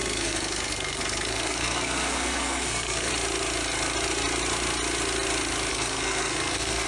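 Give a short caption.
Woodland Mills HM122 portable bandsaw mill's gas engine running steadily under load as the band blade cuts through a log.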